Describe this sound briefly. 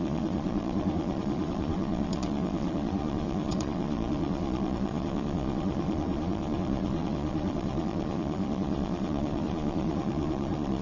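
Steady low mechanical hum, unchanging throughout, with a few faint clicks scattered through it.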